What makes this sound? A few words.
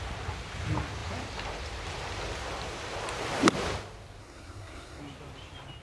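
golf shot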